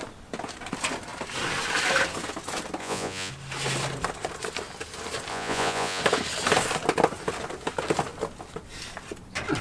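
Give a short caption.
Irregular rustling with scattered clicks and light knocks: hands working a transport box and the wooden coop's door as quail are moved into the coop.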